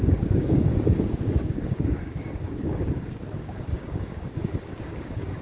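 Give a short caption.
Wind buffeting the phone's microphone.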